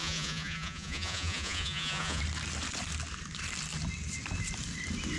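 Gloved hands raking through dry leaf litter and twigs: faint crackling and rustling with many small snaps, as the leaves are cleared from around a mushroom in the soil.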